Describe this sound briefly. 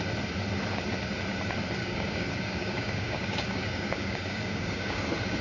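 Steady hiss of a gas camping burner's flame under a pot.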